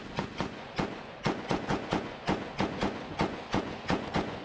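Rapid semi-automatic fire from a DB15 AR-15-style rifle during a magazine dump: a quick string of single shots, about three to four a second, starting at once and not stopping.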